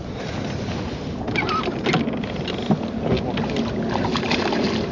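Water splashing and lapping against the side of a small fishing boat in the wind, with a few short splashes and knocks about two seconds in as a hooked fish is brought alongside to be netted.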